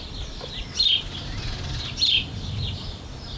Soundscapes > Urban
Subject : Ambience in Gergueil. Date YMD : 2025 04 27 15h40 Location : Gergueil France. Hardware : Zoom H5 stock XY capsule. Weather : Processing : Trimmed and Normalized in Audacity.